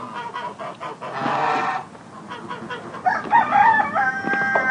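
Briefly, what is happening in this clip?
Agitated small rooster giving repeated harsh calls.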